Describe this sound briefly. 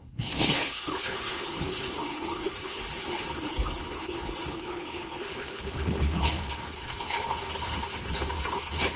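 Bathroom sink tap running, water pouring and splashing into the basin.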